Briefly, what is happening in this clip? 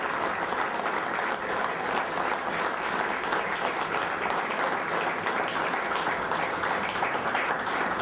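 Applause from a room of people, breaking out suddenly and continuing steadily, louder than the speech around it.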